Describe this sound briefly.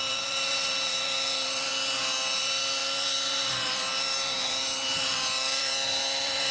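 Align T-Rex 600LE radio-controlled model helicopter in flight: a loud, steady whine from its rotor and drive.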